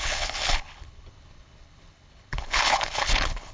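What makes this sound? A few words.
dog licking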